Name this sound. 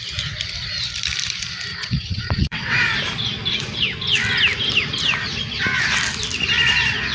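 parakeet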